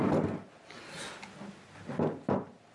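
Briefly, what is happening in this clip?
Irregular clicks and sharp knocks with short scraping rubs from hand tools worked on a Volvo Penta S120 saildrive leg: locking pliers clamped to a long bar, turned and levered by hand.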